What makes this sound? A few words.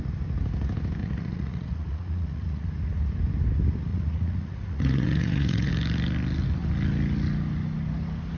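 engine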